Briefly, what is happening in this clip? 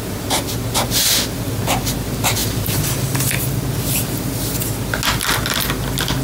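Felt-tip marker drawing short strokes on paper: a quick, irregular series of faint scratches.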